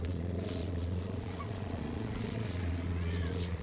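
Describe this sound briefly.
Off-road Jeep's engine running at low revs as it crawls slowly over rocky ground on big mud tires.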